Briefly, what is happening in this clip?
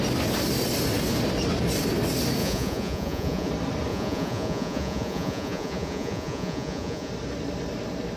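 Freight train cars (tank cars and covered hoppers) rolling past close by on a railroad bridge: a steady rumble with repeated wheel clicks over the rail joints.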